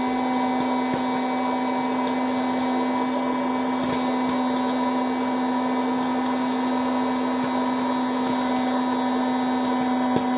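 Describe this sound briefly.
Hot-air popcorn machine running: its fan and heater motor give a steady hum while popcorn kernels pop irregularly, many small sharp pops spread through the whole time.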